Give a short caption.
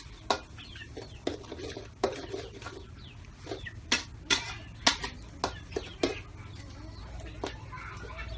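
A metal spatula clinking and scraping against a steel wok during stir-frying, in irregular sharp strikes, with a chicken clucking now and then.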